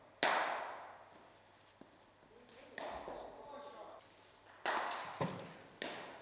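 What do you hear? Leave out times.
Cricket balls knocking in an indoor net.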